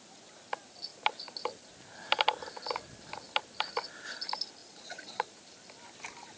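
Irregular light clicks and taps, with a cluster of sharper clicks about two and a half seconds in.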